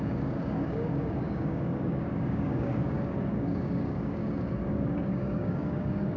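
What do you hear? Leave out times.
Steady engine and tyre drone of a moving car, heard from inside the cabin.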